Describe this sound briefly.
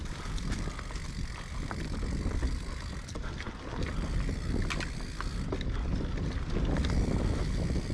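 Mountain bike riding down a dirt forest singletrack: tyres rolling over the trail in a continuous rumble, with wind on the microphone and frequent sharp clicks and rattles from the bike over bumps.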